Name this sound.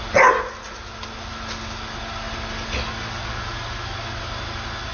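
dog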